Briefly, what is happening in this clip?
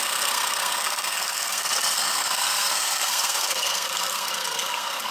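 Milwaukee cordless hammer drill in drill mode on speed 2, boring a large wood bit through a thick wooden beam: the motor runs steadily under load while the bit chews through the wood.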